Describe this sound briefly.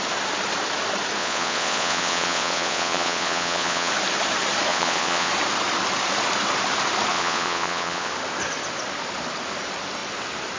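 Water dripping and trickling off a mossy rock overhang, with a rain-like patter.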